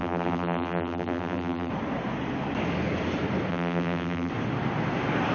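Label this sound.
traffic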